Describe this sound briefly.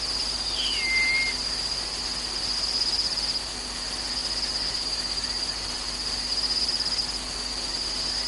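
Night chorus of crickets: a steady, high, slightly pulsing trill.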